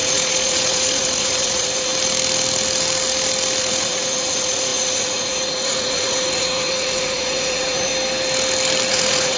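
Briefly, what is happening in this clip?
100 W laser cleaner working over a nickel-aluminium bronze boat propeller, ablating organic growth: a steady hiss and crackle over a constant mid-pitched hum.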